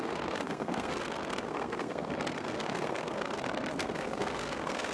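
Storm-force wind blowing hard across the microphone: a loud, steady rush of wind noise.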